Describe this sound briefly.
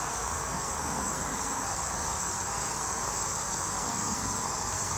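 A chorus of singing insects: a steady high-pitched drone with a regular pulsing trill along its top.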